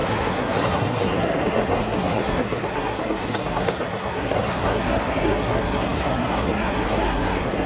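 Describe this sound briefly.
Autorack freight cars rolling past: a steady rumble and rattle of steel wheels on rail, with clickety-clack over the rail joints.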